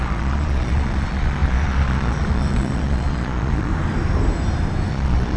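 Wind buffeting the microphone in a steady low rumble, with the faint drone of a radio-controlled aerobatic model airplane flying far off.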